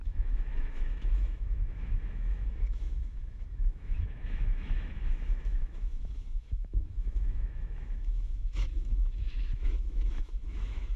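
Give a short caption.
Wind rumbling over a body-mounted action camera's microphone while snowboarding, with the board hissing and scraping through powder snow. There are scattered sharp knocks from the board hitting bumps.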